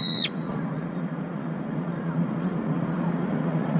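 Brown-eared bulbul giving a shrill, held 'piiiik' cry that cuts off abruptly about half a second in. It is the shriek it gives on dipping in and out of its cold bath water. After it, a steady low background rumble.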